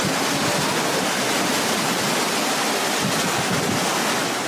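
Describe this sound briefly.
White water of a river rapids ride rushing around a circular raft, a steady, unbroken churning.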